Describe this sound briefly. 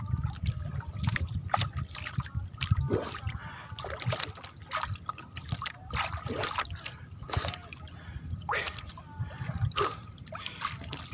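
Sea water sloshing and splashing, with many short, sharp splashes and knocks scattered through it over an uneven low rumble.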